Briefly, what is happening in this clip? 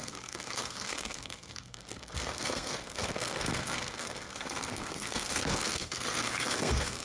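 Packaging crinkling and rustling as it is handled.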